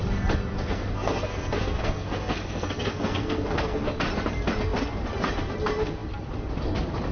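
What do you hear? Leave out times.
Sri Lankan hill-country passenger train running, with a steady low rumble and many irregular clicks and rattles from the wheels and carriages on the track.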